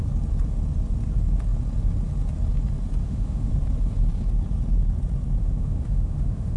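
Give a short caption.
Steady low rumble of a moving car heard from inside the cabin: engine and road noise with no sudden events.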